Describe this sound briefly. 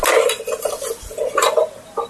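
Scattered light clicks and knocks of small hard plastic toys being handled and set down, irregular with short quiet gaps between them.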